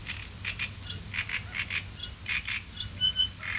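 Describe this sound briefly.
Frogs croaking in a run of short, irregular calls, with a few brief high bird chirps mixed in.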